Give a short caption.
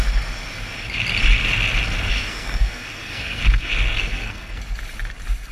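Wind buffeting a helmet-mounted camera's microphone, with tyre and trail rumble, as a mountain bike descends a dirt trail at speed.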